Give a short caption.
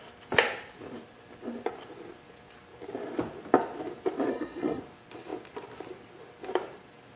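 Handling noises as a computer-style cooling radiator with aluminium angle brackets is test-fitted against a black plastic mounting frame: scattered light knocks and clicks with rustling between them.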